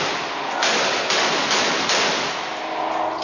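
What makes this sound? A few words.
rifle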